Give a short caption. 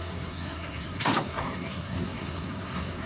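Tea brewing at the boil in a small aluminium saucepan on a gas stove: faint bubbling and popping over a steady low hum.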